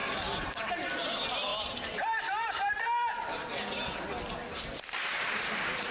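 A long ceremonial whip cracked against the stone pavement, with sharp cracks about half a second in and again, louder, about four and a half seconds in. These are the Qing court's ritual whip cracks (mingbian), sounded to call the assembly to silence. A drawn-out calling voice comes between the cracks.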